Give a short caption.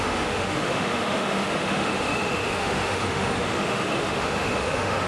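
Potato-handling machinery (conveyors and a seed potato cutter) running steadily, a constant mechanical hum with a few steady whining tones.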